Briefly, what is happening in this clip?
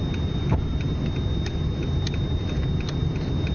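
Toyota AE86's 5-valve (20-valve) 4A-GE four-cylinder engine running at a steady idle, heard inside the cabin.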